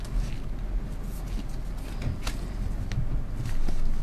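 Trading cards handled in gloved hands: soft rustling with a few faint, scattered clicks as the cards are moved, and somewhat louder handling near the end.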